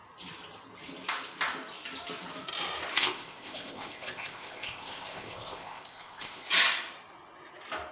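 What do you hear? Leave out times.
A metal utensil clinking and scraping against a pot as cabbage leaves are turned in boiling water, with the water sloshing and bubbling.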